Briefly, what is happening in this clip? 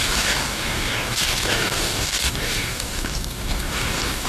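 Bare hands digging in dry soil and pulling a lily bulb with its roots out of the ground: soil crumbling, roots tearing and rustling, with scattered small snaps.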